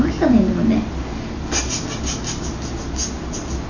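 A woman's voice for about the first second, then a quick run of about a dozen light scratching sounds close to the microphone, from something being handled.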